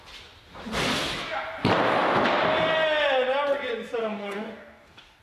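A heavy steel stair section thrown down onto the floor, landing with a loud crash about one and a half seconds in, followed at once by a loud shout or whoop lasting a couple of seconds.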